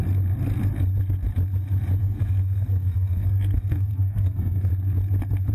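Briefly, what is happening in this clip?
Loud, steady low rumble of a bicycle on the move, as picked up by a GoPro Hero 2 mounted under the bike's seat: wind buffeting the camera and ride vibration from the paved path.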